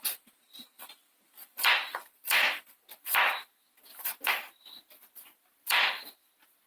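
Kitchen knife chopping through peeled raw tapioca (cassava) onto a wooden cutting board: about six separate chops at uneven intervals, each a sharp knock with a short rasp after it.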